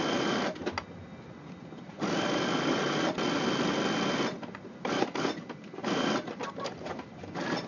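Electric sewing machine sewing a zigzag stitch through elastic turned in twice along a leg opening, running in stop-and-start spells. It makes a short run, pauses, makes a longer run of about two seconds, then gives several brief bursts near the end.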